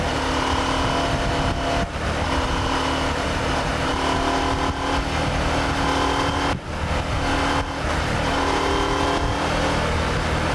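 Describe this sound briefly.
Stock KTM 890 Adventure's parallel-twin engine under way, its pitch rising several times as the throttle opens and holding steady while cruising in between.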